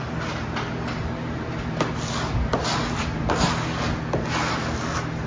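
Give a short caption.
A plastic wallpaper smoother swept again and again over pasted cork wallcovering.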